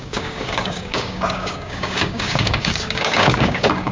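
A Mishimoto aluminum radiator being worked down into a BMW E36 engine bay: a run of irregular knocks, clicks and scrapes as it bumps against the surrounding parts.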